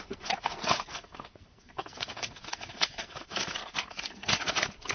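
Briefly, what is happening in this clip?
Plastic packaging crinkling and crackling as it is handled: a few scattered clicks.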